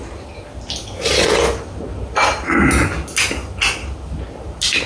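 A person eating close to the microphone: chewing with a full mouth, with a few irregular short clicks and scrapes of a spoon and chopsticks against bowls.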